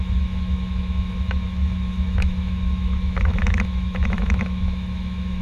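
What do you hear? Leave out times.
Cabin noise of an Airbus A320 on the ground: a steady engine and air-conditioning drone with a low rumble and several steady whines.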